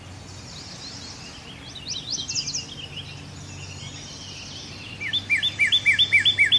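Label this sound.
northern cardinal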